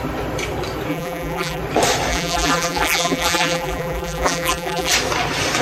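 Scattered soft clicks and rustles over a low steady hum: a plastic spoon scraping in a paper cup of red beans and rice, and a cardboard chicken box being picked up and slid across a wooden cutting board.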